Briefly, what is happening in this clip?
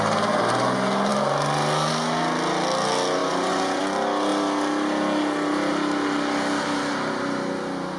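Vintage fire truck engines running as the trucks pull out.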